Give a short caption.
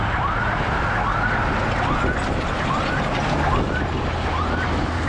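Steady low road rumble of engine and tyres while driving close behind a multi-axle cargo truck.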